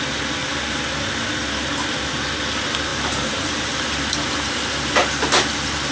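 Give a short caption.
Potato croquettes deep-frying in hot oil with a steady sizzle. They are golden brown and nearly done.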